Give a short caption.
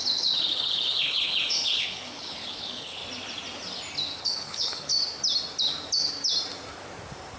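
Chaffinch singing.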